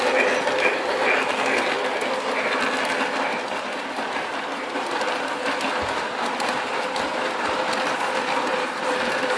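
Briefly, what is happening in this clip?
Lionel O gauge model train running on its track, heard close up from on board: a steady electric-motor hum over the rumble of the wheels, with occasional clicks.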